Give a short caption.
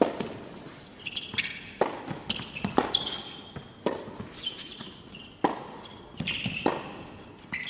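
Tennis rally on an indoor hard court.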